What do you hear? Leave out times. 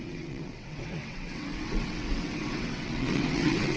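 Motorcycle engine of a kulong-kulong (motorcycle with sidecar) running under load as it tows a car, heard from inside the towed car.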